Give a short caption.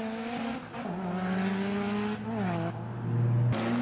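Modified car's engine revved up and down several times.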